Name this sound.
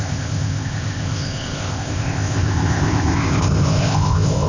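engine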